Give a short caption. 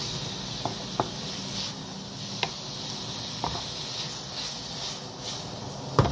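Chopped cabbage, carrot and pak choi frying in a pan with a steady sizzle and the odd small click.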